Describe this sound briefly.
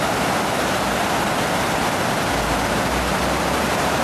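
River water rushing steadily over a low weir and through shallow rocky riffles, an even, unbroken rush of white noise.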